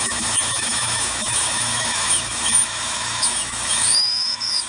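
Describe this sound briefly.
Tormach PCNC 770 CNC mill spindle drilling a deep hole in aluminium with a small drill bit, run dry without coolant: a steady high whine over a hiss.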